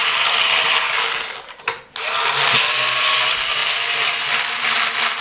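Old Black & Decker drill-driver running steadily, backing a screw out of a plastic clock cabinet. It stops briefly about one and a half seconds in, then runs again.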